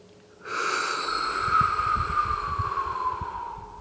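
A long, slow exhale through pursed lips, as if blowing through a straw, starting just under a second in: a soft breathy rush with a faint whistling tone that slowly falls in pitch and fades away.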